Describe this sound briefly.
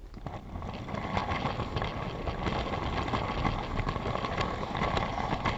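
3D-printed plastic HO-scale train rolling along plastic track as it is pushed by hand, its wheels rattling with frequent clicks over the track, heard from a camera riding on the train.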